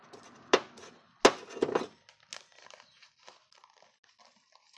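Foam slime beads being knocked and shaken out of a clear bowl into a plastic bag. There are several sharp knocks of the bowl, the loudest about one and a half seconds in, among a light scatter of clicks and rustling.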